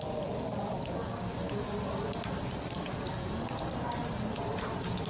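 Spring rolls (lumpiang Shanghai) deep-frying in a saucepan of hot oil: a steady sizzle of bubbling oil with scattered sharp pops and crackles.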